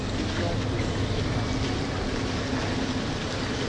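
Indoor swimming-pool hall ambience: a steady, reverberant hum and wash of water noise with indistinct background voices.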